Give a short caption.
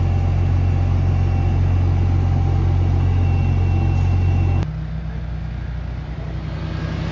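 Vehicle engine noise heard from inside cabs, in three cuts: a pickup truck's low engine and road rumble while driving.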